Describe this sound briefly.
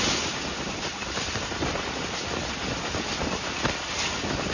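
Passenger train running at speed on the track: a steady rush of wheel-on-rail and wind noise, broken by a few sharper knocks.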